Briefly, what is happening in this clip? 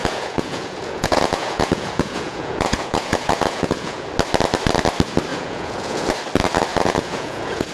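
Fireworks show firing without a break.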